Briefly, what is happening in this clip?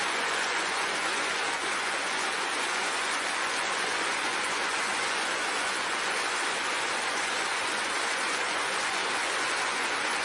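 Steady rain, an even hiss with no separate drops standing out.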